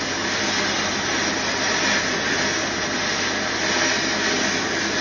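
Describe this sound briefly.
Sandblaster blasting abrasive at a metal tap inside a blast cabinet: a loud, steady hiss of compressed air and grit with a faint low hum beneath.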